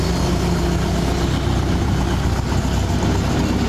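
Kubota L5018 tractor's diesel engine idling steadily.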